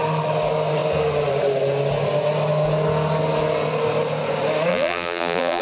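Formula One race car engine running at a steady pitch, then revving up with a rising whine about four and a half seconds in.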